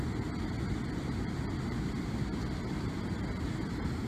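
Steady low rushing of Susquehanna River water spilling over the Fabridam, an inflatable dam, unbroken and even in level.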